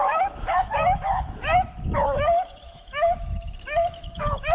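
A pack of rabbit hounds baying as they run a rabbit. It is a steady string of short, ringing yelps, about two or three a second, with several dogs calling over one another at different pitches.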